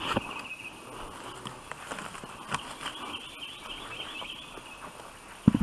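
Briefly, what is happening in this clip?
Footsteps and brush rustling through dry leaf litter and twigs as people walk through thick woods, with scattered crackles and snaps. A steady high chirping runs behind.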